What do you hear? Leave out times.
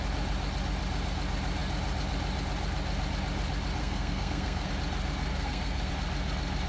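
Heavy diesel earthmoving machinery running steadily.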